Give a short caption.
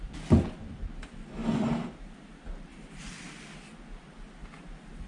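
Glass bowl and woven bamboo tray set down on a wooden table.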